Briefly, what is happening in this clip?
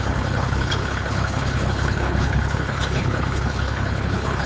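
Universal 445 tractor's diesel engine running steadily under way, heard from inside the cab, with a steady high whine and scattered light clicks over it.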